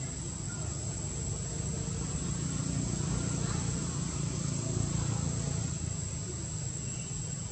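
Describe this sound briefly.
Outdoor ambience.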